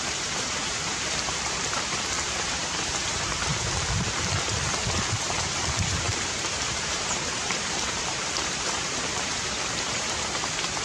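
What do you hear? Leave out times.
Steady rain falling, an even hiss that does not let up.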